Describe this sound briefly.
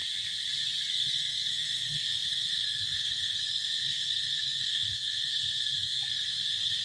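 Steady chorus of insects: a continuous high-pitched drone that holds at an even level throughout.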